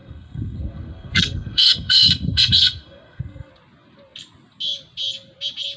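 Black francolin (kala teetar) calling: a loud, harsh phrase of four or five rapid notes about a second in, then a fainter phrase of about five notes a couple of seconds later.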